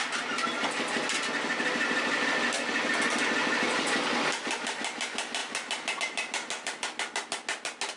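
Power hammer running, then from about four seconds in its ram strikes the steel hoe blank in a rapid, even series of blows, about six a second.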